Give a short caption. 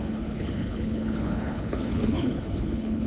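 Boxing sparring heard in a large echoing hall: a steady low rumble and hum throughout, with a few dull thuds of gloves and footwork on the ring canvas and faint voices.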